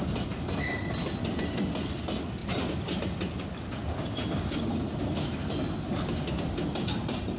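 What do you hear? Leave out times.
Freight train's autorack cars rolling past: a steady rumble of steel wheels on rail, with repeated clickety-clack as the wheels cross rail joints.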